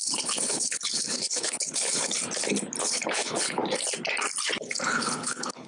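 Close-miked chewing of a sugar-coated gummy candy: a dense, continuous run of small wet clicks and crackles from the mouth.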